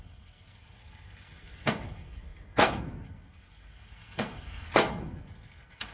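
Gunshots with a short echo after each, coming in pairs: two shots just under a second apart, two more about 1.5 seconds later, then a fainter shot near the end.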